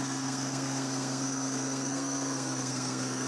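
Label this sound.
tractor engine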